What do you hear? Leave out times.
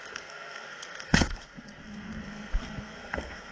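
Underwater ambience heard through a camera's waterproof housing.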